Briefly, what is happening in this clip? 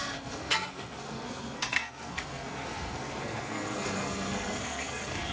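Metal lathe running while machining steel truck wheel nuts: a steady machine drone with thin whining tones. Over it come a few short rising squeaks and scattered sharp metallic clinks.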